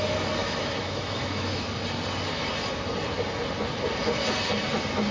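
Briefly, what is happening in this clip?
Narrow-gauge steam tank locomotive LYD hissing as it comes in.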